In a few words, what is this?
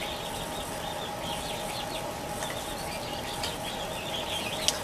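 pencil marking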